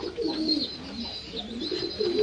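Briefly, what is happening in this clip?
Domestic pigeons cooing in a loft, a run of low wavering calls one after another, with a thin high-pitched call over them.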